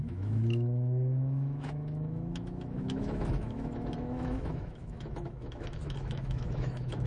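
Car engine heard from inside the cabin, rising in pitch as it accelerates over the first few seconds and then holding steady, with scattered sharp knocks and clicks as the car jolts along the rough dirt road.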